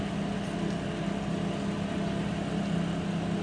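Steady machine hum with a low, unchanging tone and no breaks.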